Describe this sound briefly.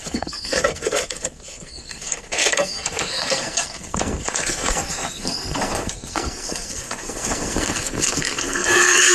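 Pigeons cooing in the loft.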